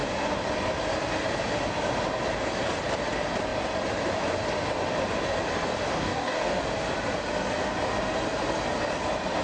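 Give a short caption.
Freight train of covered hopper cars rolling past: steady rumble and clatter of steel wheels on rail. A continuous tone wavers slightly in pitch over the rolling noise.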